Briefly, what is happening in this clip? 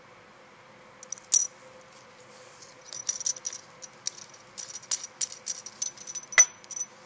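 Small clicks and clinks of lab glassware being handled.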